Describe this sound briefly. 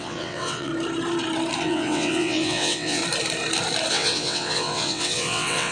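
Tractor-drawn seed drill sowing black gram: the drill's roller chains, sprockets and seed-metering plates rattle and click continuously over the tractor's engine running at a steady pitch.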